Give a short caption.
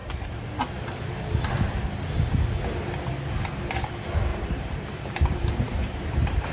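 Scattered light clicks and rubbing as the circuit board of a Sony CFS-1133S cassette radio is handled and worked with a small screwdriver, over a low rumble of handling noise.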